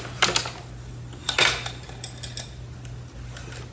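Clicks and clacks of a Louet Erica wooden table loom as the shed is changed and the weft beaten: a few light clicks, one sharper clack about one and a half seconds in, then a few faint ticks.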